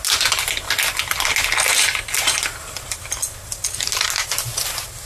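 Small clear plastic bag crinkling in irregular crackles as fingers open it to get at metal spring-ring clasps, the crackling dying away near the end.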